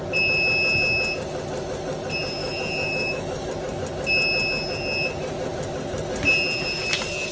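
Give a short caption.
Continuous inkjet printer running with a steady hum from its ink system, while its alarm buzzer beeps.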